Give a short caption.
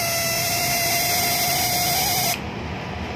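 Rilon Cut 40 plasma cutter: a click.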